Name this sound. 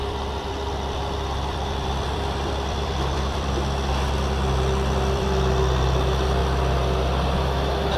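tractor engine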